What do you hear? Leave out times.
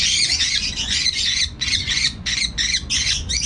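African lovebirds squawking and chattering.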